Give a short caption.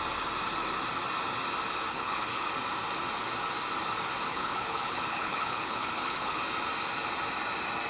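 Handheld Wagner heat gun blowing hot air with a steady hiss, aimed at the edge of a wooden cutting board to scorch the wood-burning gel and darken the edges.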